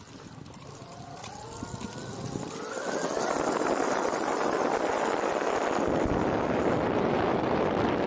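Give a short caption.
Bafang BBSHD mid-drive e-bike on a gravel road: at low speed, scattered clicks and rattles from the bike.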